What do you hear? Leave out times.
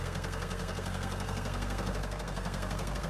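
Allis-Chalmers lift truck's four-cylinder turbo diesel engine running, its speed rising and falling several times as the forklift is driven.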